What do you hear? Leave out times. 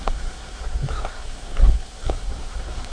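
Muffled on-bike camera audio of a mountain bike riding down a rough dirt singletrack.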